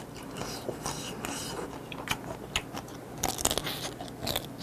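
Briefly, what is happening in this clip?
Close-up eating sounds: sucking and chewing meat out of pieces of cooked swimming crab (kkotge), with many small cracks and clicks of the shell.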